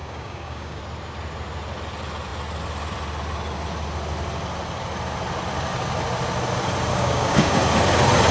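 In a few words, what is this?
diesel train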